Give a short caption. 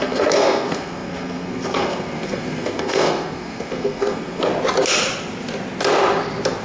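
Hard plastic clicks and knocks from a TSC TC-series desktop label printer as its platen roller and front cover are fitted by hand. There are about a dozen irregular clicks over a steady low hum.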